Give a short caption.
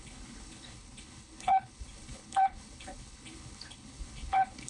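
LG Scoop (AX260) cell phone keypad beeps as its keys are pressed to move through the menus: about ten short beeps, all at the same pitch, at irregular intervals.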